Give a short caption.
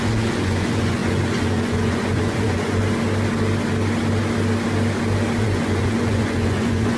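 Pacific PR-90 kitchen exhaust hood's two mixed-flow fans running steadily.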